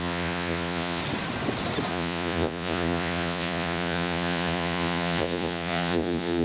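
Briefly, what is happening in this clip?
Electric motor and drivetrain of a radio-controlled Kyosho Blizzard EV tracked snowcat (stock sealed motor) whining, rising and falling in pitch as it is driven, over a steady rushing background noise.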